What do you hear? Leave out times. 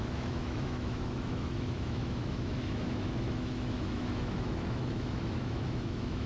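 Multirotor drone's electric motors and propellers hovering, a steady loud hum over a rushing noise, picked up close by a camera hung beneath the rotors.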